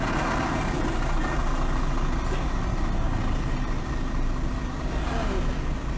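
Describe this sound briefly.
Car engine idling while stopped in traffic, heard from inside the cabin through a dashcam microphone.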